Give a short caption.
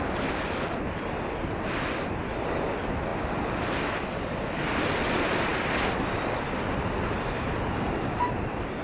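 Wind noise from air rushing over the microphone of a radio-controlled plane's onboard camera in flight: a loud, steady rushing hiss.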